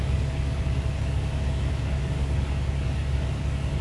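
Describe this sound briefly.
Helicopter turbine and rotor noise heard inside the cabin: a loud, steady low drone with a faint steady whine above it.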